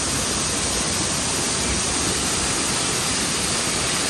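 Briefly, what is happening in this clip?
Waterfall cascading over rocks into a pool: a steady rush of falling water that grows gradually louder as it gets closer.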